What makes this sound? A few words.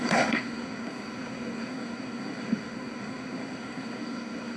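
kitchen counter knock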